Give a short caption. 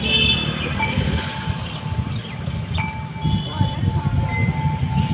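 A hand-held singing bowl rubbed around its rim with a wooden stick, giving a steady ringing tone.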